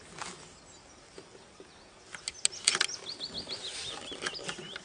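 Wild birds singing, with a quick run of short chirping notes in the second half. Just before the chirps come a few sharp clicks or knocks.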